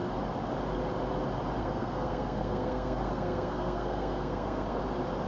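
Steady low rumble and hum of idling diesel trains on a station platform, with a few faint held tones over it.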